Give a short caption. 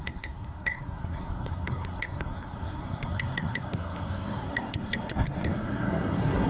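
Magnet-fishing magnet with a rusty bolt stuck to it tapped and scraped against a concrete bridge railing to knock the rust off, making a run of sharp metallic clinks and clicks.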